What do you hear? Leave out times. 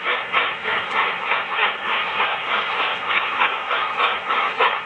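Sound-equipped HO-scale MTH Erie Triplex model steam locomotive playing rapid, steady exhaust chuffing with hiss through its onboard speaker.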